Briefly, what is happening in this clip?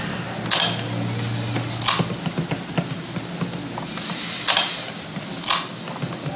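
About eight sharp clicks at irregular spacing, some in quick pairs, as an iPad mini is repeatedly locked, woken and unlocked by hand.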